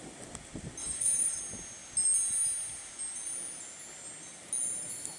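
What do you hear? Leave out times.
Wind chime ringing irregularly with short, high, clear notes as the storm wind catches it. Gusts of wind rumble on the microphone.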